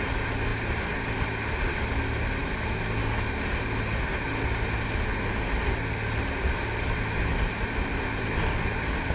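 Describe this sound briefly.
A triple-diesel jet boat running steadily under way, its engines a low, even drone under the rush of water and wind.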